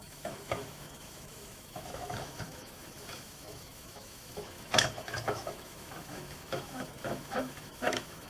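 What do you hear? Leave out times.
Irregular clicks, taps and knocks of a VW RNS510 car radio's circuit board and sheet-metal chassis being handled and fitted together.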